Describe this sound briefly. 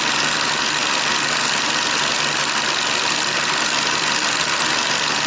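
Steady, unchanging engine drone of wheeled armoured cars driving past in a parade column, with an even hiss over it.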